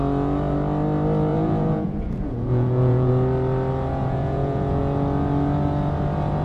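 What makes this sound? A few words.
car exhaust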